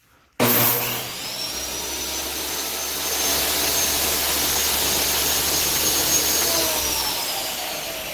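Kobalt 15-amp table saw switched on about half a second in: the motor starts with a sudden burst and whines up to speed, then runs steadily with a high whine while drawing power from a 12-volt pure sine inverter. Near the end it is switched off, and the whine falls in pitch as the blade spins down.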